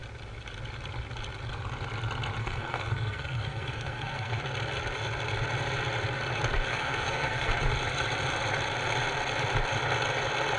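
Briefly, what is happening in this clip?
Steel ball-bearing wheels of a wooden home-made cart rolling on asphalt: a steady grinding rattle that grows louder as the cart gathers speed downhill.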